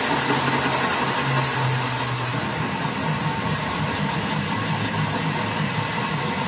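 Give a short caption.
Metal lathe running while the tool in its toolpost cuts the face of a spinning steel hydraulic-cylinder coupling plate: a steady cutting hiss with a faint thin whine.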